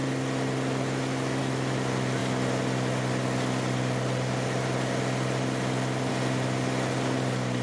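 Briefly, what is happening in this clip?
Light single-engine propeller plane's engine and propeller running steadily, heard inside the cabin.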